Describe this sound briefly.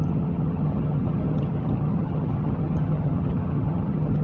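Steady road and engine noise heard from inside a moving car.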